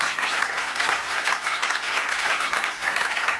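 Audience applauding steadily, dense many-handed clapping.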